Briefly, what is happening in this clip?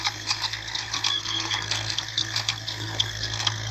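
Cast-iron village hand pump being worked by its handle, its mechanism clanking and clicking in a quick, uneven rhythm, with water splashing from the spout.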